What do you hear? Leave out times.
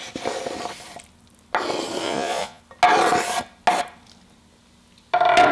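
A wooden spatula stirring and scraping a bulgur salad mixture in a stone-coated nonstick frying pan.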